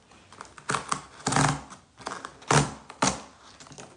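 Packaging of a MacBook Pro being handled during unboxing: about five sharp clicks and rustles in quick succession, one of them a longer rustle, then a softer rustle near the end.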